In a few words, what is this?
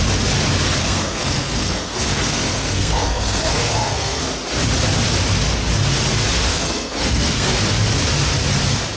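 paint roller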